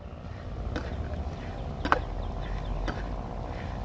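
Metal spatula clinking against a metal pan while crickets are stir-fried: three sharp taps about a second apart, the middle one loudest, over a steady low rumble.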